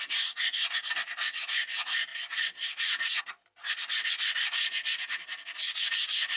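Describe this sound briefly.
Sandpaper rubbed back and forth in quick strokes along a wet, rusty steel sword blade, a dense scratchy rasp.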